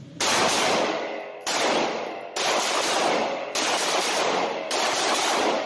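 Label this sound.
pistol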